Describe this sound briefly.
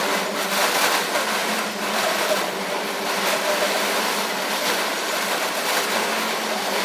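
Heavy storm rain and strong gusting wind.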